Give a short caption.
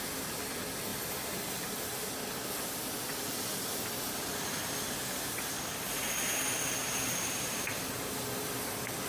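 Automatic glass-bottle washing and conveyor line running.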